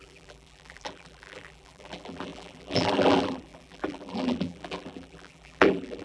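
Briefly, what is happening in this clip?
Wooden furniture moved and sat on at a wooden table.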